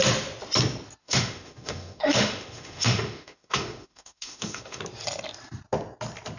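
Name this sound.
knocks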